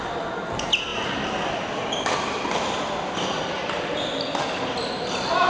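Badminton rally sounds in a large echoing sports hall: one sharp racket smack on the shuttlecock about half a second in, short high shoe squeaks on the court floor, and people's voices, which grow louder near the end.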